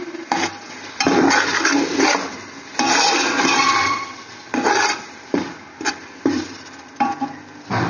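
Long metal spoon stirring and scraping ground onion paste in hot oil against the side and bottom of a metal cooking pot, in irregular strokes about once a second. The onion paste is being fried (bhuna) until its raw taste cooks off.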